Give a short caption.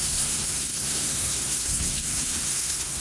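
Bison NY strip steaks searing in butter on a hot cast-iron sear plate over a charcoal kettle grill: a steady, loud sizzle.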